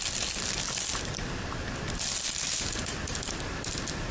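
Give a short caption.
Crinkly nylon fabric of a cat play cube rustling under a lying cat's paw and body: two bursts of crinkling.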